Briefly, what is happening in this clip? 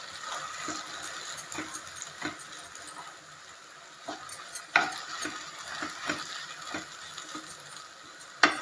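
Wooden spatula stirring grated coconut and soaked garden cress seeds in a nonstick pan, scraping and knocking against the pan over a low sizzle of ghee.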